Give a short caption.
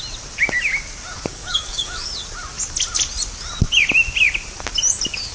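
Brown thrasher singing: a long, unbroken run of varied, quick chirping phrases. A few sharp clicks come through at times.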